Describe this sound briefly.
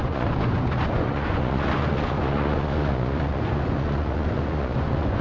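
Steady wind rush on the microphone with a TVS Ntorq 125 Race XP's single-cylinder scooter engine and tyre noise underneath, cruising at a constant speed of about 80 km/h.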